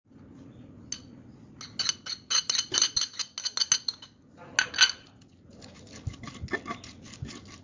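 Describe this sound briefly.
A stone pestle (ulekan) grinding and knocking on a stone mortar (cobek), crushing shallots, garlic, chillies and dried shrimp into a spice paste: a run of short scrapes and knocks.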